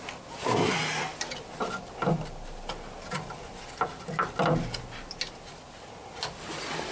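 Scattered knocks, clunks and a short scrape as a jammed air intake tube is twisted and worked loose by hand among the engine parts. The loudest are two quick knocks about halfway through.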